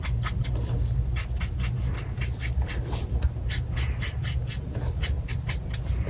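Stampin' Blends alcohol marker tip stroking and dabbing on paper: faint, quick strokes, several a second, over a low steady hum.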